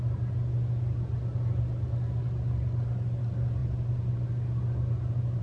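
A steady low hum, unchanging in pitch and level, with a faint hiss above it.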